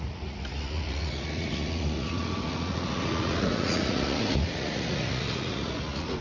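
Peterbilt 520 McNeilus ZR side-loader garbage truck driving past: its engine rumble, with a steady high whine over it, builds to a peak about three and a half to four and a half seconds in, then eases as the truck pulls away. A single knock sounds just before four and a half seconds in.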